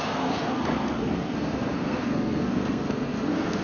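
Steady street traffic noise, a continuous rumble of passing cars.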